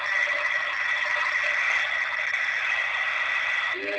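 Loud, steady hiss with a thin high whine running through it: the noise of the conversation recording in a pause between words.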